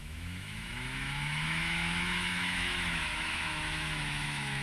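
Geo Tracker engine revving under load as the 4x4 climbs a steep slope: its pitch rises over the first second and a half, then holds high with a brief dip about three seconds in.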